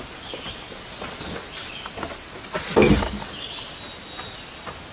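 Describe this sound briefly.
Spruce logs being handled and set on a wooden sawhorse: four or five separate wooden knocks spread out.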